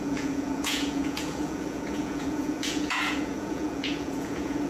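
Paprika being shaken from a spice container over a casserole: a few short scratchy shakes and clicks, the loudest about three seconds in, over a steady low hum.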